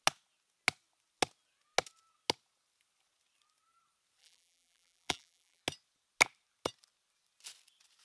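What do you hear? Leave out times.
A knife chopping on a wooden chopping board.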